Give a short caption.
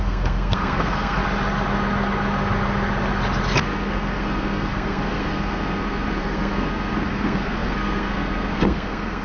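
John Deere 8270R tractor's six-cylinder diesel engine idling steadily.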